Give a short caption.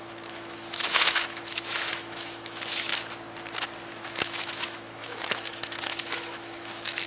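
Thin Bible pages being turned and leafed through.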